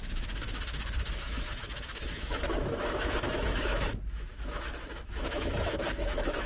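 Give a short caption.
Wiping down the surface of a computer case with isopropyl alcohol: a dry rubbing sound made of quick, even back-and-forth strokes.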